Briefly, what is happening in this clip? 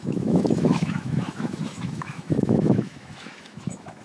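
Two pit bulls play-fighting in deep snow: two bursts of scuffling and bounding.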